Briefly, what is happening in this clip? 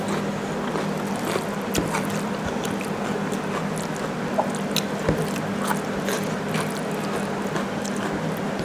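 Close-miked eating sounds: biting into a raw cucumber slice and chewing, with many small scattered mouth clicks and fingers mixing rice and curry on a plate. A steady low hum runs underneath.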